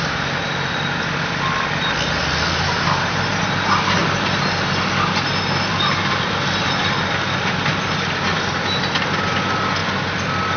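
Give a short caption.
Heavy diesel machinery running loud and close, its engine note shifting now and then as it works. A reversing alarm beeps in short runs a few times.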